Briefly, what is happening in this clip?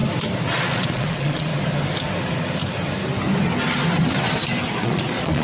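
Sharp clicks of breakers and switches being flipped in a packing machine's electrical cabinet during a reboot, over a steady low hum: four quick clicks.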